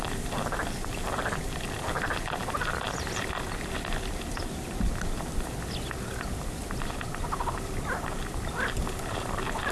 Unnamed Road, Czechia - Frogs of the sedimentation pond of Počerady Power station
Recording of frogs chorus around noon-with the Zoom H6, simultaneously above and underwater (hydrophone). It was first time I have heard frogs in this industrial lake.